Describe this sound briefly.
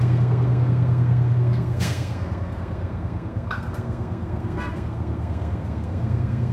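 Inside the cabin of a New Flyer Xcelsior XD40 diesel bus with a Cummins L9 engine and Allison B400R transmission.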